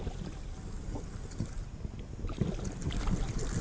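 Wind rumbling on the microphone, with scattered light knocks and rustles of someone moving in a plastic kayak; the knocks and rustles grow louder over the last second and a half.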